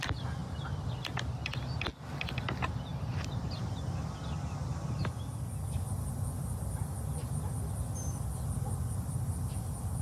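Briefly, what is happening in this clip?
Outdoor ambience.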